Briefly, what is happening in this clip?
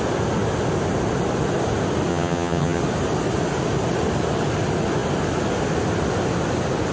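Steady rushing of a mountain river in monsoon flood, its fast muddy current churning through rapids over boulders.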